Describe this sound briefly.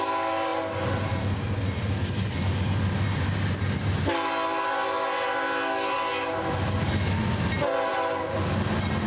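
Freight train's diesel locomotive air horn blowing a chord in a long series of blasts with brief breaks, as the train passes close by. Underneath, the hopper cars' wheels clatter over the rail joints.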